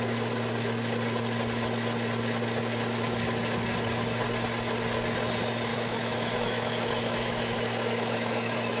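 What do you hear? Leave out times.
Horizontal metal-cutting band saw running steadily, its blade sawing through a metal frame tube: a constant motor hum under an even cutting noise.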